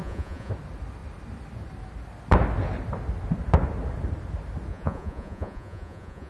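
Aerial firework shells bursting in a salute: a sharp, loud bang a little under two and a half seconds in and another about a second later, with fainter bangs before and after, over a steady low rumble.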